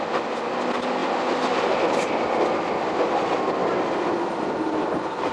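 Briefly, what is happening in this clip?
Jomo Electric Railway 700-series electric train (ex-Keio 3000 series) pulling away from a station.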